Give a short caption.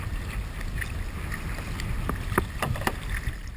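Sea kayak being paddled on calm water: paddle strokes with small splashes, over a low rumble of wind on the microphone.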